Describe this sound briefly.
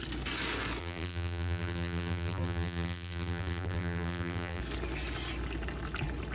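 Spicy tofu sauce simmering in a pan and being stirred with wooden spoons.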